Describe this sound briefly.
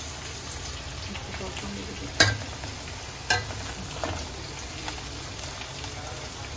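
Metal spoon stirring shredded cabbage stir-fry (cabbage poriyal) in a stainless steel pan, over a steady frying sizzle.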